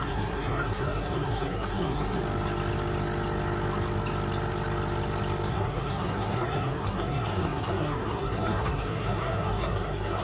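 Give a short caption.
Aquarium filter pump running with a steady hum over a constant wash of moving water.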